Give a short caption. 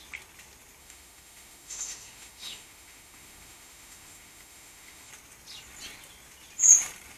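Blue tits and great tits at hanging peanut and fat-ball feeders.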